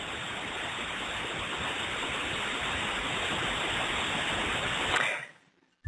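Steady hiss of background noise, edging slightly louder, then one sharp click about five seconds in, fitting a mouse click; the hiss cuts off abruptly just after.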